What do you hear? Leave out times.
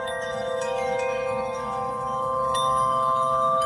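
Chimes ringing.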